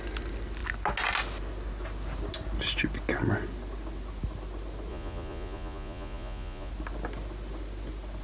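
Handling noise from a hub-motor stator assembly being turned over in the hand: a few sharp clicks and knocks about a second in, lighter taps a couple of seconds later, then quiet room tone.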